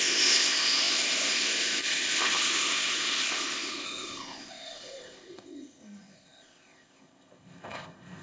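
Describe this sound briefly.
A benchtop table saw is switched on after a few light knocks and whines up to speed.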